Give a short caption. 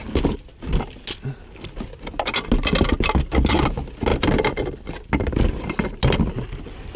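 Black ABS plastic pipe fittings being handled, taken from a cardboard box and set down on rocks.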